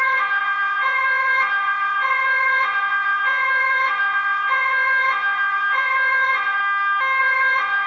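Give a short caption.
Dutch police two-tone siren, alternating steadily between a high and a low note in an even repeating pattern.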